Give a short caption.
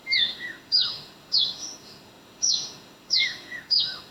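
A bird calling over and over, faint.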